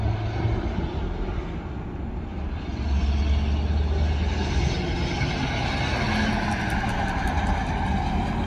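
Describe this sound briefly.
1946 Ford pickup driving past.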